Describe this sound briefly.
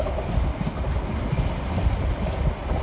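Running noise heard inside a passenger coach of a diesel High Speed Train (InterCity 125) travelling at speed: a steady low rumble of wheels on rail.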